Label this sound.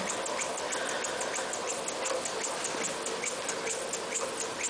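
model air engine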